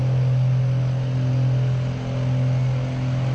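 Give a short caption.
Engine held at steady high revs through a tyre-smoking burnout.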